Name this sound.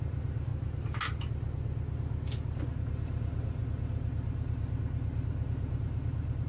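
television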